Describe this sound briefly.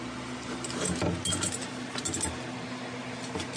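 Light metallic clinks and rattles of a socket and extension on a beam-type torque wrench as it is fitted onto and turned on rocker box bolts of a shovelhead cylinder head. They come in a few short clusters.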